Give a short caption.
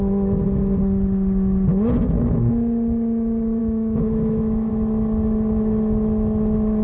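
Ferrari 430 Scuderia's straight-piped 4.3-litre V8 exhaust running at a steady note.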